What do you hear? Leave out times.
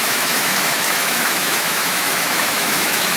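Heavy rain mixed with hail falling steadily on a brick patio and garden foliage, with a few sharp ticks of hailstones striking.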